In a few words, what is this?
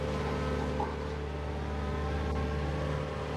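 skid-steer loader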